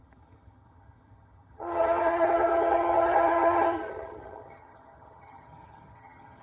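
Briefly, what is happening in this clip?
Diesel freight locomotive's air horn sounding the grade-crossing signal as it approaches: a chord of several tones in a long, a long, a short and a final long blast, with a faint bell ringing steadily between the first two blasts.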